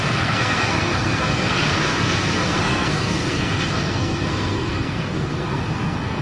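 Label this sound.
diesel locomotive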